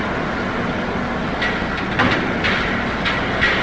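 Steady hiss and low hum of an old film soundtrack, with a few faint clicks.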